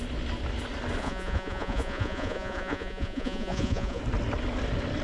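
Wind buffeting an action-camera microphone and tyre noise while riding an e-mountain bike, with a steady low hum under an uneven rumble.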